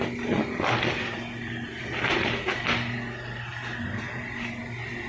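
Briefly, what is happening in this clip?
Handling noise from a paper instruction manual: a few short taps and rustles.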